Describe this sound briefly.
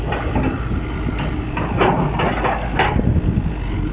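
Hitachi Zaxis 210LC excavator's diesel engine running.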